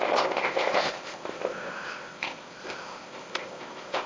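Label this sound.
chinchilla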